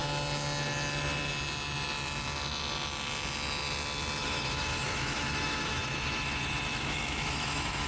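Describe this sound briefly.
Table saw with a dado stack running with a steady hum.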